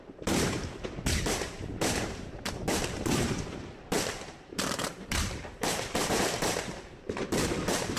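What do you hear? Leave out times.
Aerial fireworks going off in a dense, irregular string of bangs, many in quick succession with no break.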